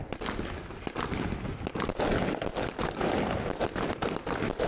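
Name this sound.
firework battery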